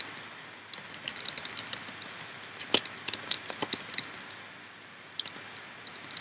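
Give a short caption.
Typing on a computer keyboard.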